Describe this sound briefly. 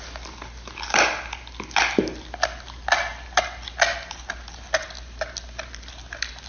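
A dog gnawing a raw lamb leg bone.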